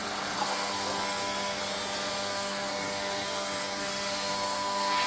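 Spindle of a Bacci Master-Win 5-axis CNC working centre running and milling solid-wood window parts: a steady machine noise with a held whine. It swells a little just before the end, then drops.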